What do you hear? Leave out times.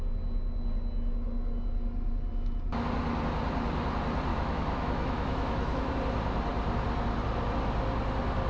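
Claas Lexion 760 combine harvester's diesel engine running steadily while the combine drives into a shed.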